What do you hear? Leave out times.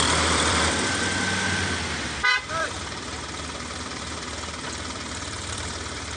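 Tractor diesel engine and a stuck SUV's engine running hard under load while the tractor tows the SUV through deep mud, revving up and down several times.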